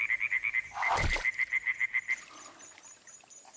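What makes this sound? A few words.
frog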